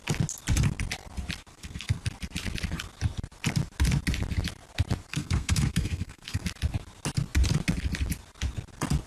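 Computer keyboard being typed on: irregular keystrokes in short runs with brief pauses, as colons are added in front of code placeholders.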